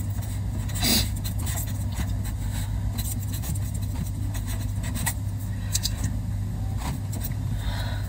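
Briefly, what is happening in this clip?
Black marker pen writing Chinese characters on a sheet of paper, with soft strokes over a steady low hum. Four sharp ticks stand out, spread across the stretch.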